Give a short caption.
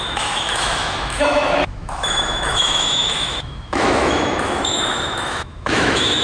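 Table tennis rallies: the ball repeatedly clicking off the paddles and the table, in a reverberant hall with indistinct voices throughout.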